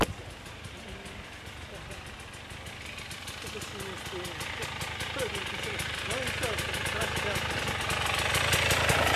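Off-road dirt bike engine approaching along a trail, growing steadily louder throughout.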